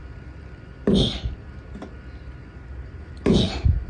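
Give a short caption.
A flat-blade screwdriver jabbing and knocking against a plywood door.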